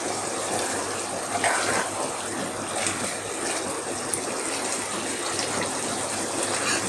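Thick prawn and potato curry simmering in a nonstick wok, a soft steady bubbling sizzle as the gravy cooks down, with a spoon scraping through it a few times in the first half.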